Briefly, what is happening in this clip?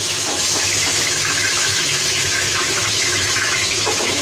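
Flour-coated fish fillet pieces sizzling steadily in hot oil in a stainless steel wok.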